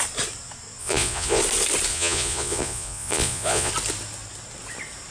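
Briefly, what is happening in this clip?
Oil palm fronds being cut with a long-handled harvesting pole. About seven loud bursts of crackling and rustling, broken by pauses, come as the blade works through the frond bases and the stiff fronds fall. Several sharp knocks sound among them.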